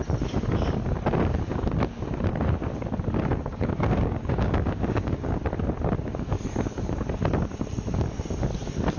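Wind buffeting the microphone of a camera riding on a moving vehicle, a constant low rumble with irregular gusty thumps, with road and traffic noise beneath.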